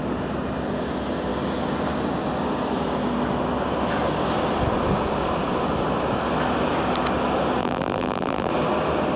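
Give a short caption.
Steady rushing wind noise on the microphone.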